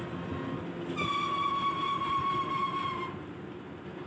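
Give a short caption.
Steady engine and tyre rumble of a moving road vehicle heard from on board, with vehicle horns.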